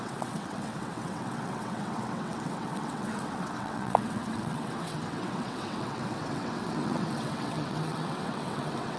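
Steady low background noise with one sharp click about halfway through.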